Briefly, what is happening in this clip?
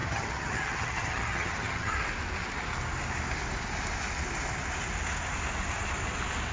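Water splashing from a small fountain jet and rock cascade into a pond, a steady rushing hiss over low city traffic rumble, growing a little louder over time.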